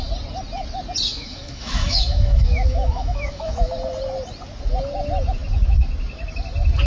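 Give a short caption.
Birds calling.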